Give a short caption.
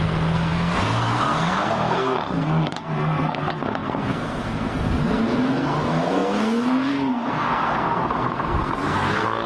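Supercar engines revving hard as the cars accelerate away one after another, the pitch climbing in several separate pulls over a steady background of road noise.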